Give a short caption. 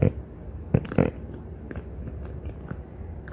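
French bulldog gnawing on a deer antler: irregular hard scraping and crunching of teeth on antler, with a few sharper clicks.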